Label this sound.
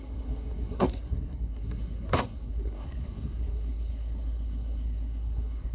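car door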